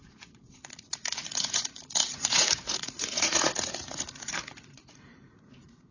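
Foil wrapper of a Panini Prizm football card pack being torn open and crinkled. The dense crinkling and tearing starts about a second in and lasts about three and a half seconds.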